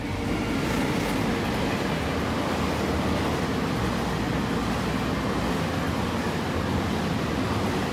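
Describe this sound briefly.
Taiwan Railways E1000 push-pull Tze-Chiang express running through a station at high speed.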